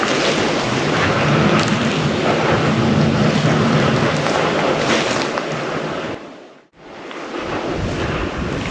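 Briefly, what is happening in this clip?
Wind buffeting the microphone: a loud, even rush with low flutter.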